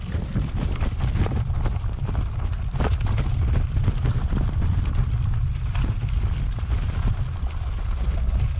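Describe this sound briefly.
Wind buffeting the microphone in a steady low rumble, with frequent clicks and knocks as a steel drop-bar bike on 30 mm tyres rattles over the rocks and dirt of a rough single track.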